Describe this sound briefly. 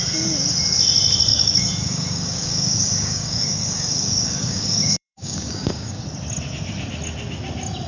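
Outdoor field ambience: insects trilling steadily and high, with a few short bird calls scattered through.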